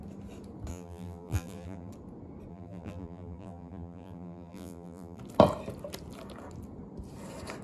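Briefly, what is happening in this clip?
Silicone spatula stirring a thick yogurt-and-spice marinade in a glass bowl: quiet scraping and squishing.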